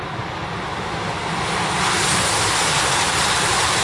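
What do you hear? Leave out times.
E5-series Shinkansen passing at high speed.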